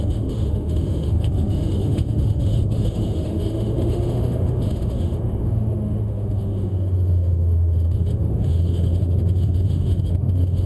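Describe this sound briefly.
Engine of a Peugeot RCZ R, a turbocharged 1.6-litre four-cylinder, heard from inside the cabin. It runs with a steady low drone under light load at a moderate reconnaissance-lap pace.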